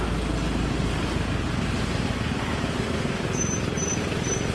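Steady street traffic noise: the rumble of passing road vehicles. Three short, faint high beeps come near the end.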